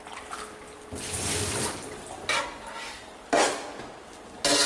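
A long-handled spoon stirring a large pot of goulash: scraping and clattering against the pot, with a sharp knock about three and a half seconds in and another near the end.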